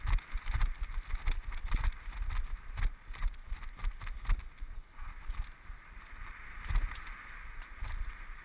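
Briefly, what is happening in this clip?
Mountain bike ridden fast down a bumpy dirt singletrack: wind buffets the microphone with a low rumble, over constant rattling and knocks from the bike on the rough trail.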